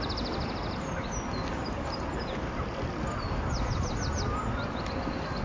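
Small songbirds singing: a fast trill of about a dozen quick notes near the start, scattered chirps, then a run of sharp falling notes about three and a half seconds in and a shorter trill near the end. Under it runs a steady low rumble of wind on the microphone.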